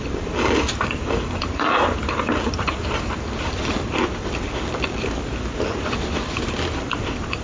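Close-miked crunchy chewing of a mouthful of crisp lettuce salad, with one loud crunch about one and a half seconds in and smaller crunches after.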